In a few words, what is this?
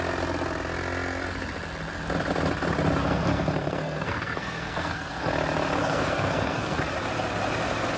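reciprocating saw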